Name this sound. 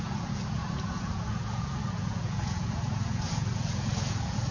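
vehicle engine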